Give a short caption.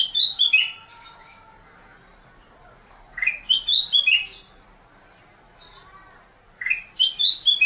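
Kutilang emas (Pycnonotus melanicterus), a bulbul, singing.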